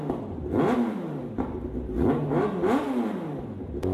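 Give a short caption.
Kawasaki ZX-10R's inline-four engine revved in sharp blips while standing still, about four quick rev-ups each falling straight back.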